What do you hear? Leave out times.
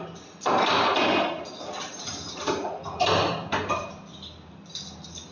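Wooden door being shut and locked: a few knocks and rattles from the door and its latch.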